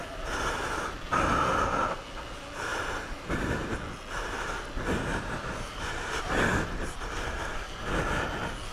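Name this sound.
electric motorbike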